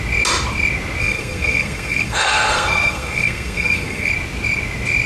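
Cricket chirping at about two even chirps a second, the stock 'awkward silence' effect, with a short breathy exhale about two and a half seconds in.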